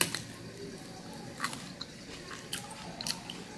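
A person biting into and chewing a sour ber (Indian jujube) fruit, with a few faint crisp crunches about a second apart.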